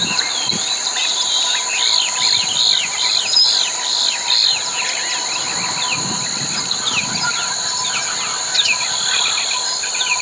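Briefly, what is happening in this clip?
Wild bush ambience.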